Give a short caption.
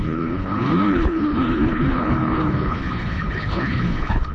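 Dirt bike engine revving hard and dropping off again and again as the rider accelerates, shifts and slows through the motocross track, heard up close from the bike's onboard camera.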